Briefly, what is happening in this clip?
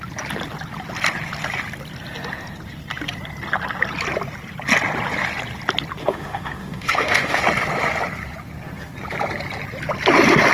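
Wind and water noise around a small boat.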